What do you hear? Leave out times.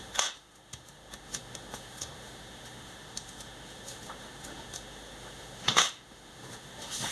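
Hands pressing and smoothing a glued paper cutting onto a sheet of thick paper.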